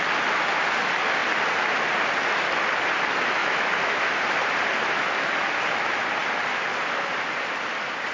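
Large crowd applauding, a dense steady clatter of many hands that slowly fades near the end.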